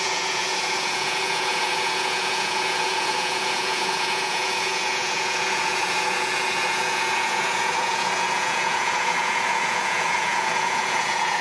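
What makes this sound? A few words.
flow bench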